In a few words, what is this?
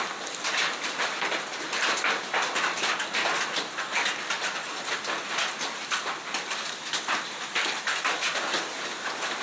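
hail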